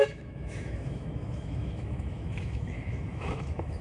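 Steady low rumble of outdoor background noise with no distinct event in it.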